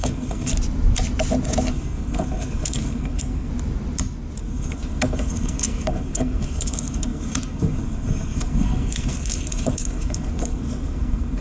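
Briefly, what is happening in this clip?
Locking pliers clamped on a sheared bolt stub in an engine-mount boss of a Jeep 4.0 inline-six block, worked back and forth with irregular metallic clicks and scrapes as the jaws grip and slip: an attempt to back out a broken bolt. A steady low hum runs underneath.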